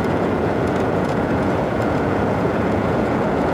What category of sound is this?
Sound effects > Other mechanisms, engines, machines